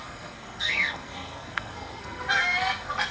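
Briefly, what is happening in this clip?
Chickens clucking in short, repeated calls.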